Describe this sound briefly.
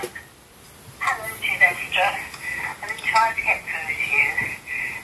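An elderly woman's voice on a recorded voicemail message, played back through a mobile phone's small speaker, thin and narrow in sound like a phone line.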